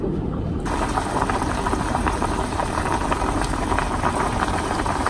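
Pot of instant ramen noodles with a cracked egg boiling on the stove: a steady bubbling hiss that comes in about half a second in, after a quieter stretch with a few faint clicks.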